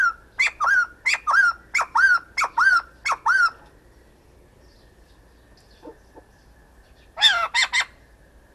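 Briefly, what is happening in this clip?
Male white-crested laughingthrush calling.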